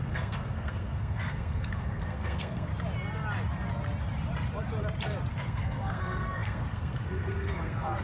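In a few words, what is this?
voices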